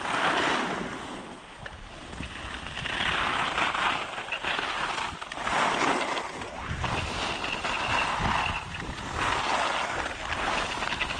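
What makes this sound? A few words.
skis on snow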